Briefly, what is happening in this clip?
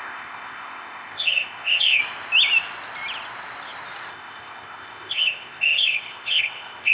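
American robin singing.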